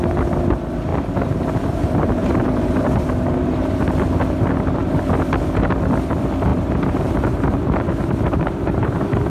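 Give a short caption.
Bass Cat bass boat running across a lake.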